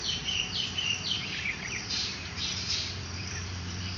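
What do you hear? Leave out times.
Outdoor ambience of high, irregular chirping calls over a faint low steady hum.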